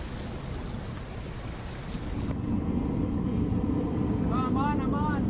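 Steady noise of wind on the microphone and sea washing against the jetty rocks, turning louder and lower from about two and a half seconds in. A short voice sounds near the end.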